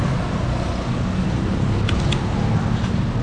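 Steady street traffic noise: a continuous low engine rumble from road vehicles, with a couple of faint clicks about two seconds in.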